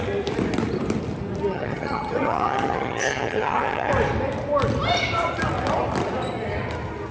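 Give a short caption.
A basketball being dribbled and bounced on a gym floor during live play, short sharp knocks coming irregularly throughout, under the voices of players and spectators in the echoing hall.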